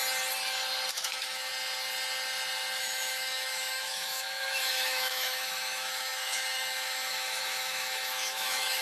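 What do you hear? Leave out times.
Industrial thickness planer running with a steady whine over the hiss of a pine board being planed.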